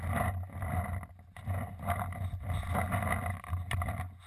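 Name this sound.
paintball marker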